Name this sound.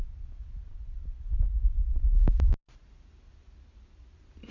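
woman's voice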